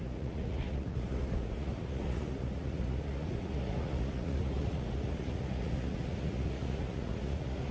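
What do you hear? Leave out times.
Storm wind buffeting the microphone in gusts over the steady rush of rough sea.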